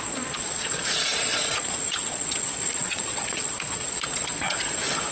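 Scattered sharp clicks and short crackles of small pieces of cooked food being broken apart, peeled and eaten by hand.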